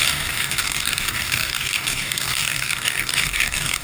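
Wind rumbling on the camera's microphone during a chairlift ride in blowing snow, with a steady crackle of small ticks over it.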